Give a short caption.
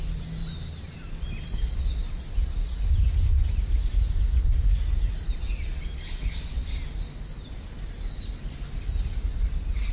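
Birds calling and chirping on and off in the bush, high and thin.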